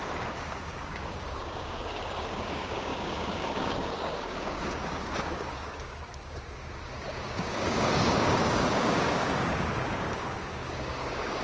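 Sea waves breaking and washing over a concrete-block breakwater, swelling loudest right at the start and again about eight seconds in.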